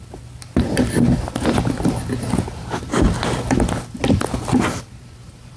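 Handling noise close to the microphone: a run of irregular knocks, taps and rustles for about four seconds as the item and recording device are moved about, then stopping.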